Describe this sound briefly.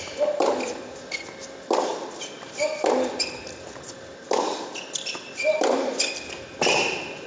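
Tennis rally in a large indoor hall.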